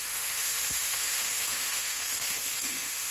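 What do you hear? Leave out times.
Sliced onions and green peas sizzling in hot oil in a kadhai, with a steady hiss. A metal spatula stirs them, its scrapes and taps on the pan coming as short sharp clicks throughout.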